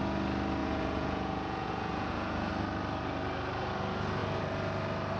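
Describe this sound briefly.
Heavy-haulage truck's diesel engine running steadily at low speed close by, its pitch shifting a little as it works.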